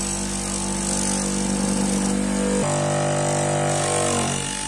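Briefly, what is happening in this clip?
Crown bench grinder running with a steady motor hum, its abrasive wheel grinding rust and scale off steel pliers. The loudness and tone shift abruptly several times.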